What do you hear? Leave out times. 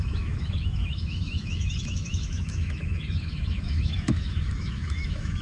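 Birds chirping and calling over a steady low outdoor rumble.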